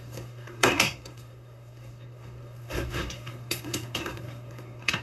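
Wrench clicking and clanking on metal bolts while loosening the steering box mounting bolts on a side-by-side. There are short, irregular clicks, the loudest about half a second in and a cluster near the end.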